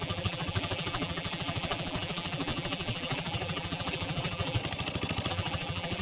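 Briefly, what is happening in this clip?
Pump engine running steadily and evenly throughout, driving the high-pressure water jets that blast the tin-bearing sand loose, with water hissing from the nozzles.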